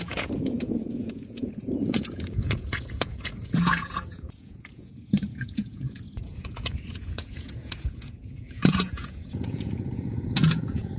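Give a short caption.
Catfish thrashing in shallow water: irregular splashes and wet slaps, with water trickling and sloshing in between.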